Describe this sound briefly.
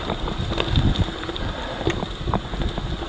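Mountain bike ridden along a rough dirt trail: tyres rolling on the ground and the bike rattling and knocking over bumps, with a steady noisy rush beneath.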